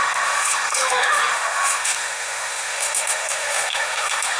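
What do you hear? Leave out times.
Kitchen knife cutting raw chicken breast on a plastic cutting board.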